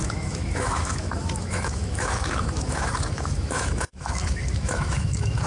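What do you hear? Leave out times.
A hand mashing and mixing roasted eggplant bharta in a steel bowl: soft wet squelching with small irregular clicks.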